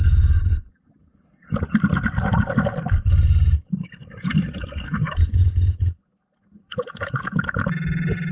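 Underwater sound of a diver's breathing: exhaled air bubbling past the microphone in loud bursts, with short pauses between breaths. About eight seconds in, a quieter steady buzzing tone sets in and carries on.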